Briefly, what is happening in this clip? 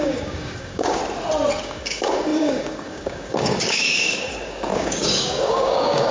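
Tennis ball struck back and forth in a rally.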